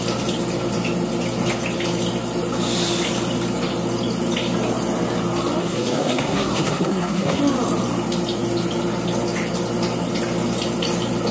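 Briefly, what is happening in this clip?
Water running from a kitchen tap into the sink as hands are washed, with a few small knocks and clatters.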